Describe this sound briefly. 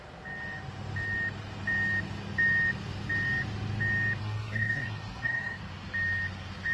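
A John Deere motor grader reversing.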